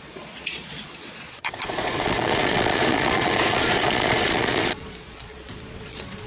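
Eggs boiling in a stainless steel pot, a steady loud bubbling of water that cuts off suddenly about four and a half seconds in. Just before the boiling starts there are two sharp clicks.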